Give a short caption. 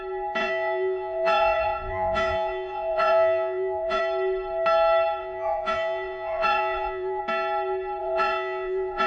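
A single swinging church bell ringing.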